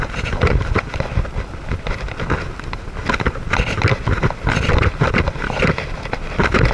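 Bicycle riding over a concrete street: irregular rattling clicks and knocks from the bike over the rough pavement, over a steady low rumble of tyres and air.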